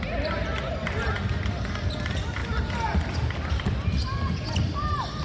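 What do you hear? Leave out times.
Basketball bouncing on a hardwood court during a game, with players' and spectators' voices calling and chattering in a large gym hall.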